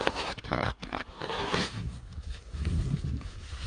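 Handling noise from a phone held at arm's length to record: irregular rustles and bumps with a low rumble.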